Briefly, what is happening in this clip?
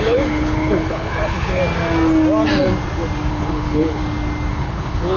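Electric RC model plane's motor and propeller droning steadily as it flies overhead. Its pitch rises and falls a little as it manoeuvres.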